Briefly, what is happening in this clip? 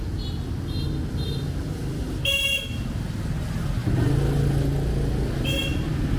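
Street traffic of motorbikes and cars running by, with short horn beeps again and again.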